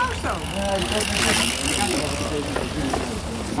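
Mountain bikes riding past on wet grass, their tyre noise swelling about one and a half seconds in as they go by.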